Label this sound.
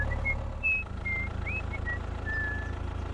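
whistling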